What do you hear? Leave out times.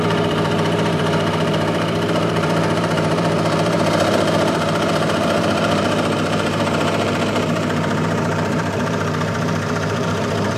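Benchtop scroll saw running steadily, its thin blade moving up and down as it cuts a curve through thick plywood.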